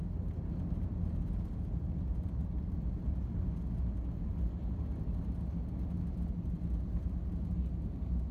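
Steady, loud low rumble inside the cabin of an airliner rolling along the runway after touchdown, from its engines and wheels on the tarmac.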